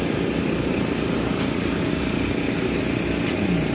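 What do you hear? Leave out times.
A steady, low mechanical hum like a running engine, under a constant wash of background noise.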